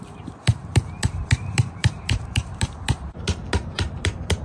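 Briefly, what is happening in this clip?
Hammer driving a metal nail through plastic lawn edging into the ground: sharp, rapid blows, a short run of strikes, a pause.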